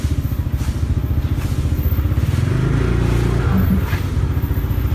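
An engine idling: a steady low rumble with a fast, even pulse that swells slightly around the middle.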